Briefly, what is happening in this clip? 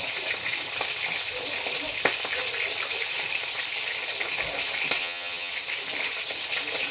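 Frying sizzle from hot oil in a pan: a steady hiss full of small crackles.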